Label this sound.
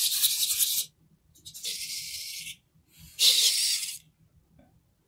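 servo motor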